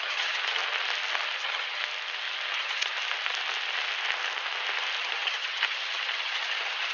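The background noise layer of a lo-fi hip-hop beat playing on its own with no instruments: a steady hiss with scattered small clicks and crackles.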